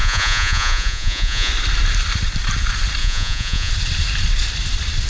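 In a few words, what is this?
skiing on snow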